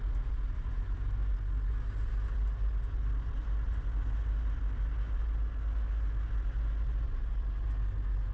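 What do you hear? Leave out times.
Mahindra Bolero 4x4 pickup's engine running steadily under way, a deep rumble with a faint engine hum above it.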